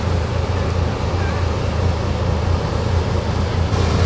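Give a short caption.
Low, steady drone of a general cargo ship's engine passing close by, with wind on the microphone.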